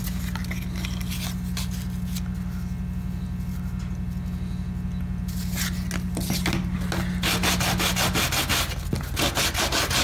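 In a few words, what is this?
hand sanding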